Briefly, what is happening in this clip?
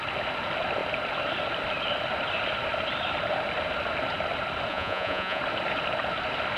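Small rocky woodland stream running steadily, an even rush of flowing water.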